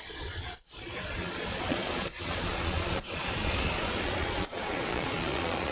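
Steady hiss of background noise that cuts out briefly four times, about half a second in and again near the middle.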